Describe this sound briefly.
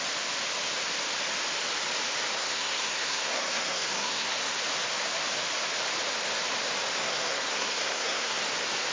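Kuang Si Waterfall's tiered cascades pouring over travertine ledges into a pool: a steady, full rush of falling and splashing water.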